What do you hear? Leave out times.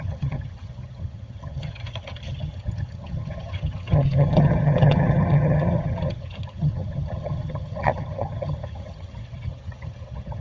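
Canoe being poled through fast floodwater: steady rushing and lapping of the current against the hull.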